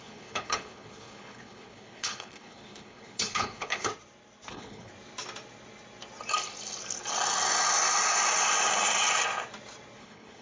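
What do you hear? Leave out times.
Several sharp clacks and knocks as the espresso machine's portafilter and shot glass are handled.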